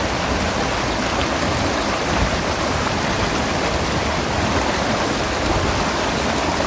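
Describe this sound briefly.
Steady rushing of a small, fast river running over rocks and shallow rapids.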